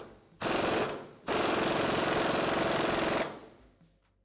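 Pneumatic impact wrench hammering on a bearing puller's forcing screw, pressing the hub out of a wheel bearing. It goes in two short bursts, then one long run of about two seconds that dies away near the end.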